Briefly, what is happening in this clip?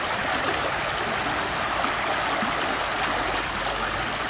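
River current running swiftly over and around rocks: a steady, unbroken rush of water.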